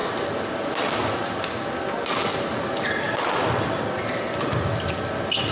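Badminton rackets striking a shuttlecock during a rally: five sharp, short hits, roughly one a second, with a longer gap before the last.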